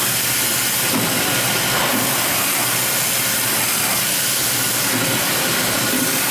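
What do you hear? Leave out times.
Automatic band saw paper-log cutting machine running steadily, a loud mechanical whir and hiss of the band blade and drives.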